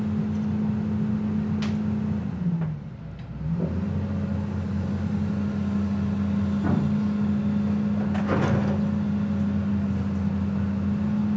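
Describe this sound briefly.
Hitachi Zaxis 200 crawler excavator's diesel engine running steadily under hydraulic load as the bucket strips soil.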